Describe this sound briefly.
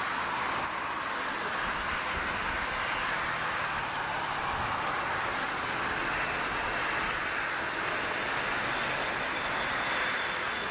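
Steady roar of Boeing 777 airliners' jet engines mixed with strong wind rumbling on the microphone.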